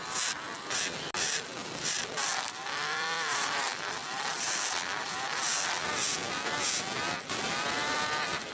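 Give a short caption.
Small electric motor of a toy tractor whining as it spins a miniature circular sander wheel through a rubber-band belt.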